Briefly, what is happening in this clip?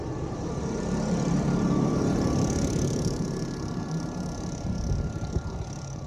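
A motor vehicle passing on the road.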